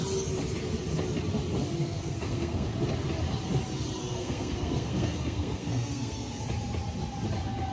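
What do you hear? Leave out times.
Nankai 1000 series electric train approaching and passing close by, growing steadily louder. Wheels clatter over the rail joints, with a whine from the train that falls in pitch.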